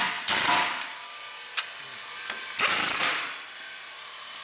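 Power tool spinning a bolt in two short bursts, about half a second in and again near three seconds in, with a couple of faint clicks between: bolting the transmission to the engine block.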